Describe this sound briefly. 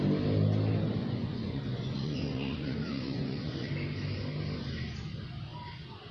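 A motor vehicle's engine running nearby.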